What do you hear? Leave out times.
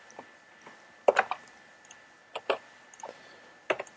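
Computer mouse clicks and keystrokes, sparse and light.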